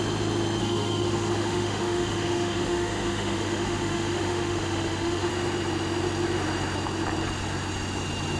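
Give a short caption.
Motorcycle engine running at a steady cruising speed, heard on board the moving bike. It is a constant low drone with a thin steady whine above it, over wind and road noise.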